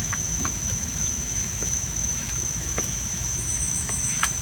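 Insects trilling outdoors in one steady, high, unbroken note, over a low rumble and a few faint clicks.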